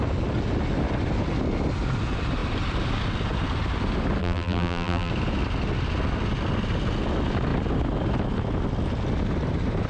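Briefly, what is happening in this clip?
Loud, steady wind buffeting and road noise from a vehicle driving at speed, with a deep rumble.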